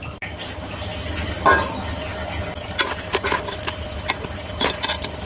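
Mostly quiet, with a few faint clicks and light scrapes of a spatula against the cooking pot as the boiled lentils and ash gourd are stirred, most of them in the second half.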